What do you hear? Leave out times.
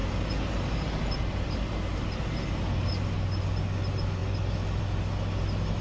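Big Ford tractor's diesel engine running steadily while driving, heard from inside the cab with the sunroof open.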